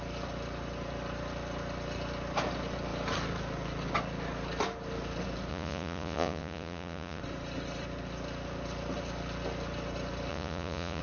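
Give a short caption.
DR K28 Pro log splitter's small gas engine running steadily.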